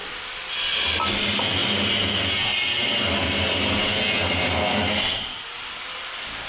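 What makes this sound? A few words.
power tool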